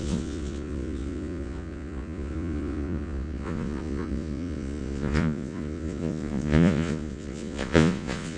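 Cat 314 hydraulic excavator's diesel engine running steadily under work, with several sharp knocks and cracks as the bucket and thumb work into a brush pile, the loudest near the end.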